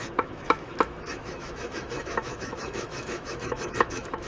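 Small fine-toothed handsaw cutting through a wooden dowel plug flush against a wooden drum shell, with short rasping strokes and now and then a sharp click as the teeth catch. The dowel is the glued-in plug for an old hole, being trimmed off close to the shell.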